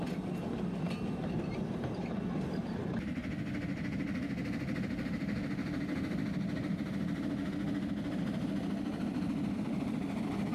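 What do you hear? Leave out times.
Narrow-gauge steam train passing close by: wooden carriages rolling over the rails with a steady rumble and wheel clatter.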